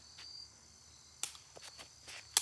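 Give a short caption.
Insects chirping steadily at a high pitch, with three sharp clicks spread through it.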